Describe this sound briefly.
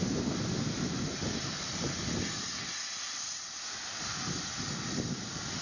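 LMS Royal Scot class steam locomotive moving off with its cylinder drain cocks open, giving a loud, continuous hiss of steam with a few brief lulls.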